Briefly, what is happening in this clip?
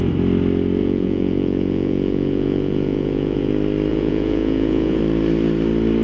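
2014 Yamaha YZF-R125's single-cylinder four-stroke engine running through an Arrow racing header and Arrow Thunder slip-on with dB-killer, heard without wind noise from a phone in the rider's backpack. The engine note steps up and down with throttle and gear changes while riding.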